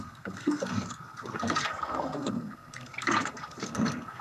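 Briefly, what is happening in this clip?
Irregular knocks, clicks and rustling from handling a fishing handline and gear in a small boat, with a faint steady high tone underneath.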